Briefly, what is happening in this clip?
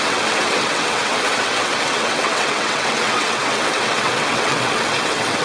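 Heavy rain pouring steadily onto pavement, lawn and palm leaves.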